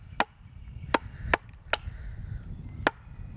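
A wooden batoning stick striking the spine of a belt knife, driving the blade down into a section of sweet chestnut to split it: about seven sharp knocks at uneven intervals.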